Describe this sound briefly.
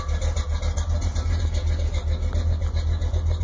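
1963 Chevrolet C10 pickup's engine idling steadily, a deep, even rumble that holds the same speed throughout.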